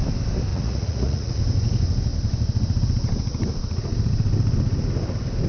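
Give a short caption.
Suzuki Gixxer 155's single-cylinder engine running steadily at low road speed, heard from the rider's seat.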